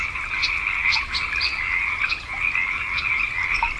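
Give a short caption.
A dense frog chorus calling continuously, with short bursts of rapid, higher-pitched trills now and then.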